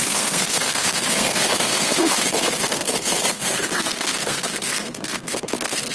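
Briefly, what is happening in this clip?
Aluminium foil crinkling and crumpling as it is folded by hand around a piece of chicken.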